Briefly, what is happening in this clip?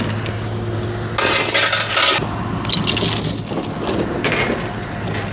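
Steel chains and hooks clinking and clanking on a heavy-haul trailer deck, in a run of irregular sharp metallic hits and jingles. A truck engine idles steadily underneath.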